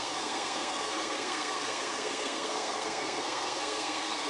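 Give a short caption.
Rusk Super Freak hair dryer with a concentrator nozzle running steadily on its hottest setting and highest speed, rough-drying damp hair.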